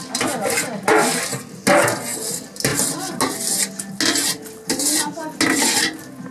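A metal spoon scraping rice out of a stainless steel bowl into a pot of boiling water: about a dozen quick metal-on-metal scrapes and knocks, with the bowl ringing between them.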